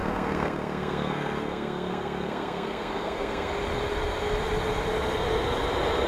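Jet engines of an Airbus A330-243 rolling out just after touchdown: a steady roar with a whine. About halfway through, a tone rises and the noise grows louder.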